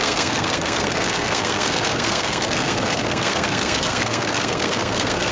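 Heavy wind buffeting the microphone over the steady drone of motorcycle engines cruising at highway speed.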